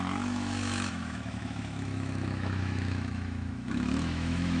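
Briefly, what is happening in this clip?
Quad (ATV) engine revving up and down over and over as the throttle is worked, its pitch rising and falling, easing off briefly a couple of times.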